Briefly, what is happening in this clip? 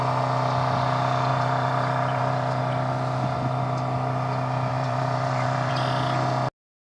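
Steady engine drone, holding one unchanging pitch throughout.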